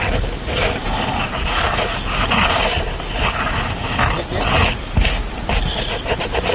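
Rustling and scraping of a padded fabric camera bag handled with gloved hands, the camera inside being moved about, in a run of short uneven scuffs.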